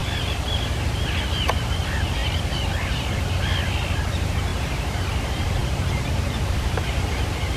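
Many short, arched bird calls overlapping from several distant birds, over a steady low rumble.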